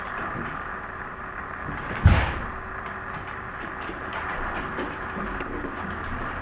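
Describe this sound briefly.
Scottish terriers grumbling and play-growling in short low bursts as they wrestle.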